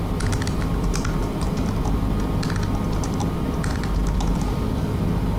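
Typing on a computer keyboard: a few short runs of key presses, ending in a louder click, over a low steady hum.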